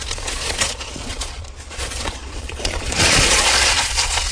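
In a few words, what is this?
packing wrap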